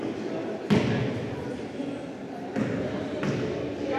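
A basketball in a reverberant gym: one sharp bang about a second in, then two softer thumps near the end, over a murmur of voices.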